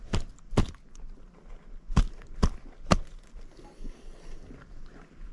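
Five short, sharp knocks close by: two in the first second, then three about half a second apart between two and three seconds in, with faint rustling between them.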